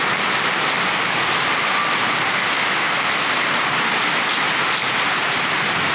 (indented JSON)
{
  "title": "10 Tierney Road - 5am Recording of Thunder, Rain and General Ambience.",
  "date": "2018-07-31 05:00:00",
  "description": "Not the best recording (setup in a hurry, to record the thunder before it passed) using a shotgun microphone sticking out the window. It was the first microphone on hand and I was half asleep and as I said...in a hurry!",
  "latitude": "51.44",
  "longitude": "-0.13",
  "altitude": "51",
  "timezone": "Europe/London"
}